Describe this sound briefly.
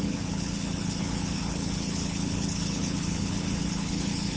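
Karcher 3,000 PSI, 2.5 GPM pressure washer running steadily at full flow, with the TH-40 tile spinner's jets spraying water into a covered 5-gallon bucket.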